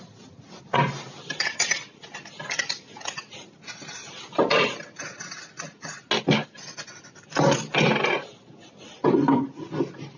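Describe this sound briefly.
Small metal hardware being handled: bolts, nuts and washers clinking against each other and against a wooden bench, in irregular clicks and knocks. Now and then a louder knock as wooden parts of the jig are set and fitted together.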